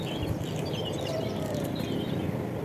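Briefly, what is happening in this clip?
Outdoor ambience at the edge of a pond: a steady low background rumble with faint bird chirps scattered through it, and a faint low hum that comes and goes.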